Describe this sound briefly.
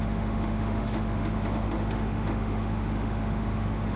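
Heavy diesel engine of earthmoving machinery running at a steady speed.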